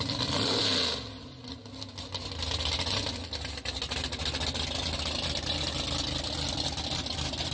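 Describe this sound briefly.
Drag race car engines.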